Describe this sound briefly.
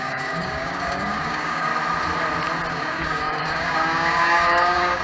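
Banger racing car's engine heard from inside its stripped cabin, running loud and revving up.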